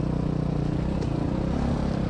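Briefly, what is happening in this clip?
KTM dirt bike engine running under load while riding.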